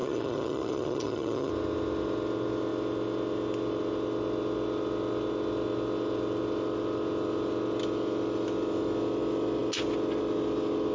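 A steady electrical machine hum made of several fixed tones, with a couple of light clicks in the last few seconds.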